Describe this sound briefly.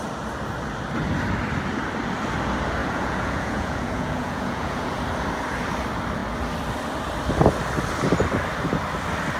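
CN freight train approaching and passing.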